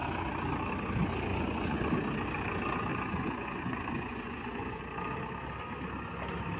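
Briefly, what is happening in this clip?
Farm tractor's diesel engine running steadily under load as it pulls a disc plough through the field.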